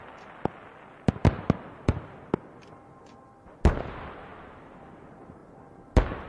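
Aerial firework shells bursting: a quick run of sharp bangs in the first three seconds, then two big booms, about four and six seconds in, each trailing off in a long fading rumble.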